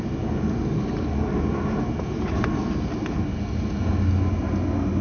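Steady low background rumble that swells slightly about four seconds in, with a couple of faint clicks.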